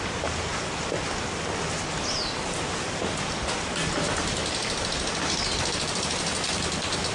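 Bicycle freewheel hub ticking rapidly and evenly as the bike is wheeled along, coasting pawls clicking over the ratchet; it sets in about halfway through. Before it, two short falling chirps.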